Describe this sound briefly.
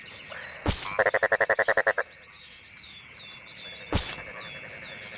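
Frog croaking.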